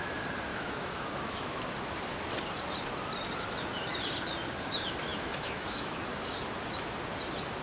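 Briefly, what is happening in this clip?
Small songbirds chirping in short, high clusters over a steady outdoor hiss.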